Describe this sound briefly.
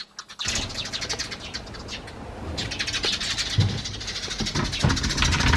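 Eurasian tree sparrows chirping hard in quick bursts, the squabbling calls of sparrows chasing each other.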